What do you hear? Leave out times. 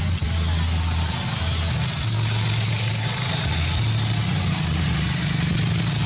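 Steady low rumble with a faint high hiss above it.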